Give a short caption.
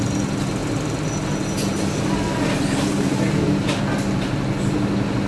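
Bus engine heard from inside the passenger saloon, running with a steady low drone.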